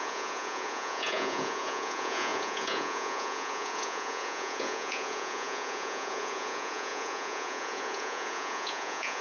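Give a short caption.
Breaded chicken nuggets shallow-frying in vegetable oil in a ceramic pan, giving a steady sizzle with scattered small crackles.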